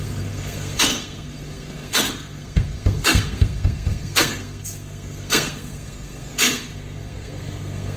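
Sharp knocks repeating about once a second, with a flurry of lighter taps near the middle, as a truck cab's side-window glass is knocked into its rubber seal. A low steady hum stops about a second in.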